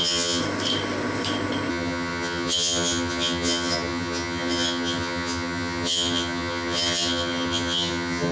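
A metal spoon clinking against a small glass jar in scattered, irregular taps, each with a short ring. A duller knock comes near the end.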